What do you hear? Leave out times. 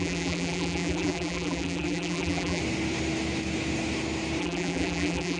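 Steady machinery drone with a constant hum that holds at an even level.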